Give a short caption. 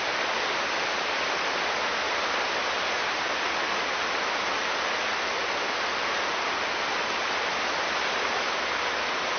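Steady rushing of a fast-flowing river, an even noise with no engine tone in it.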